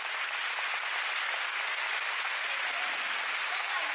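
A large audience applauding steadily, with the dancers on stage clapping along.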